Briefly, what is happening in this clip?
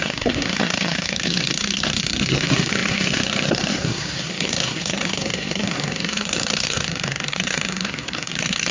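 Small dirt bike engine running as the bike rides laps of a dirt track.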